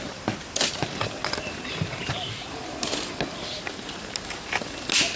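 Scattered sharp clicks, knocks and rustles of stones and gravel shifting under bare feet and hands on rocky ground. The loudest is a single sharp crack near the end.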